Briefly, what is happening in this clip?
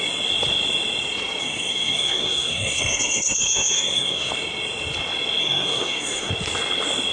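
Nocturnal insects calling: a steady, pulsing chorus of several high-pitched calls.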